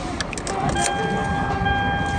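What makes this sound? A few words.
car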